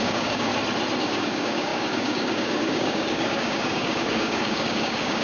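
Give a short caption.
Briggs & Stratton small single-cylinder engine on a restored Suffolk Colt cylinder lawnmower running steadily and smoothly after starting on the first pull.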